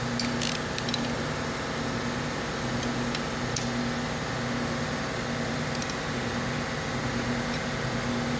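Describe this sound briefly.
A steady motor drone with a low hum that swells and fades slowly, and scattered sharp metallic clicks, single or in pairs, from a socket wrench working the engine's bearing cap bolts.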